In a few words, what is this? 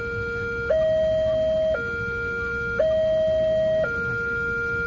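level crossing alarm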